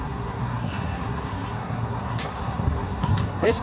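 Steady low outdoor background rumble with a faint high bird chirp in the first second. A few soft knocks come in the second half as a long-handled garden shovel is lifted off the dug soil.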